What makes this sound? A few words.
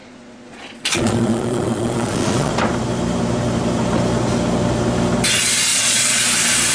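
drum sander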